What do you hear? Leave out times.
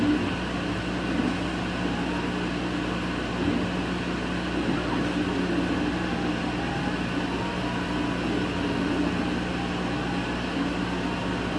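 Laser cutter running through a cut: a steady hum from its air-assist and ventilation, with the moving head's motors whining in short rising and falling glides as it travels between points.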